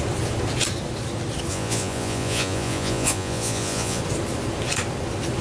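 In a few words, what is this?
playing cards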